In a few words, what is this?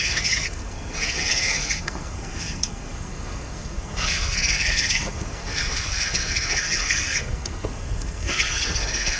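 fishing reel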